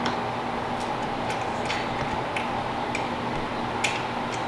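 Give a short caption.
Scattered small clicks and knocks from a 40-inch LED light bar being shifted by hand in its loosely bolted roof-rack mounts to centre it, over a steady hum.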